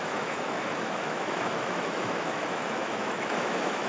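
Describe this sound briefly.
Steady rushing of river water running over rapids, an even hiss with no changes.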